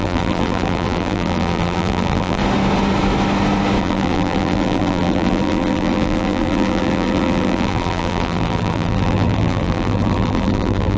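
BMW 525i E34's 24-valve straight-six engine under load at track speed, heard from inside the cabin over tyre and road noise. Its note climbs slowly, then drops sharply about seven and a half seconds in and carries on lower.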